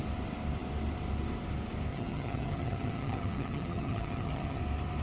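Diesel engine and pumping gear of a truck-mounted concrete boom pump running steadily during a slab pour, with a low throb that comes and goes about once a second.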